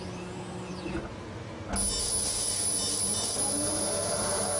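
Laser engraving machine marking lettering into a watch case back. A quieter machine hum gives way about two seconds in to a loud steady machine noise with a thin high whine.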